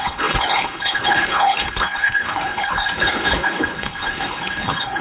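A hunting dog's collar bell jingling and clanking irregularly as a German shorthaired pointer works through the undergrowth, with brush crackling around it.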